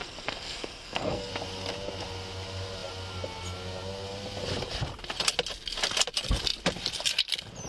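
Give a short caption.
Police car parking.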